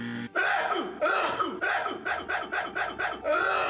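A man's exaggerated mock crying: a drawn-out wail breaking into rapid rhythmic sobs, about five a second, then another long wail near the end.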